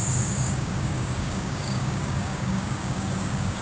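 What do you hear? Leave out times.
A steady, high-pitched chorus of insects, with scattered short chirps, over a low steady hum.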